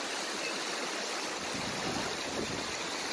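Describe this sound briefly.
Steady rush of flowing river water.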